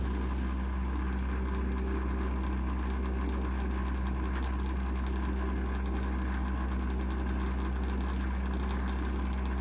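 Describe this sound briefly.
Steady low electrical hum from a DBT DC rapid charger while it initialises a charge session.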